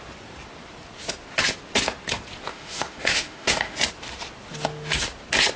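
Tarot cards being shuffled and handled: an irregular run of crisp card snaps and flicks starting about half a second in and stopping just before the end, the loudest about halfway through, as a card is drawn from the deck.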